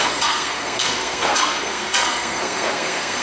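Train wheels knocking over rail joints in an even rhythm, about two metallic clunks a second, each with a brief ringing tone, over a steady rumble of the moving train.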